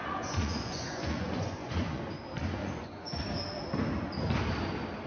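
Basketball being dribbled on a hardwood gym floor, bouncing repeatedly, with short high squeaks of sneakers on the court.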